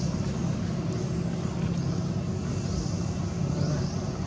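A steady low motor hum, with faint short rising high-pitched chirps recurring every second or so.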